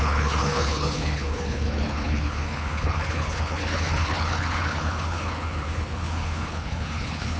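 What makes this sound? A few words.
vehicle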